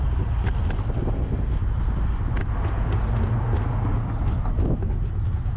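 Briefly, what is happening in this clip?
Wind buffeting the microphone with the road noise of a bike rolling along pavement, and many small clicks and rattles from the bike over bumps.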